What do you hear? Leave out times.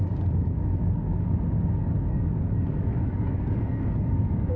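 Inside the cabin of an Airbus A321 during takeoff: the jet engines run loud and steady at takeoff power, with a low hum and a high whine.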